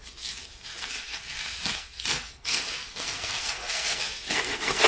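Plastic bubble wrap crinkling and rustling in irregular spurts as it is handled and unwrapped.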